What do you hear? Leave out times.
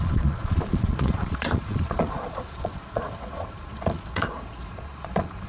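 Wooden spatula stirring a creamy mushroom sauce in a nonstick frying pan over a low steady sizzle, with irregular knocks and scrapes against the pan.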